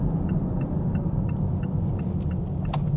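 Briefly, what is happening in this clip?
Steady low rumble of a car driving, heard inside the cabin.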